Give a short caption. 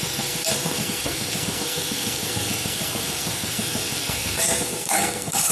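Potato cubes sizzling quietly in oil in a stainless steel kadai, with a few single scrapes of a steel spatula.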